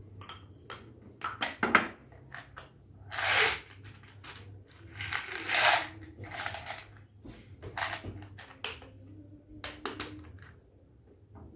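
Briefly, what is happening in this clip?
A few short rattles and rustles.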